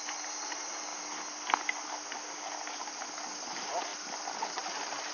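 Hoofbeats of a Thoroughbred horse trotting on sand arena footing under a rider, over a steady high hiss, with one sharp click a little under two seconds in.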